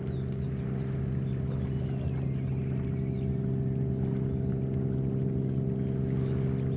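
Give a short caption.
Steady low machinery drone from a moored warship, a stack of even hums that does not change.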